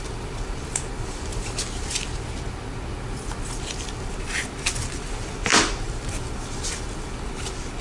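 Gloved hands sliding a trading card into a clear plastic top loader: faint handling rustle with light ticks, one sharp click about five and a half seconds in and another just before the end, over a low steady hum.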